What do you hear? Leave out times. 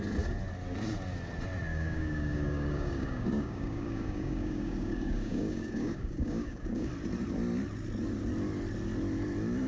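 Yamaha 250 two-stroke dirt bike engine revving up and down as it is ridden over a rough gravel trail, with wind noise on the microphone.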